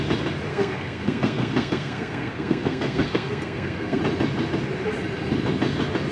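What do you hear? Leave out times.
BNSF coal train's cars rolling past over a level crossing. A steady rumble carries a clickety-clack from the wheels striking the rail joints, repeating at an even pace throughout.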